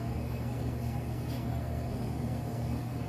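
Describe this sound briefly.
A steady low electrical hum with a few light clicks and taps as utensils and containers are handled while cocoa powder is set out.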